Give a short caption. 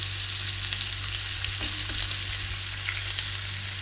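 Hot oil and spice sauce sizzling steadily in a pan as crumbled boiled potatoes go into it, with a steady low hum underneath.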